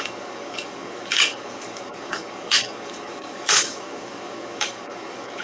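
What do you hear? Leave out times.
Sharp clicks and snaps from a Blu-ray steelbook case and its discs being handled: about ten separate clicks.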